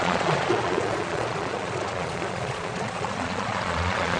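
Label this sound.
water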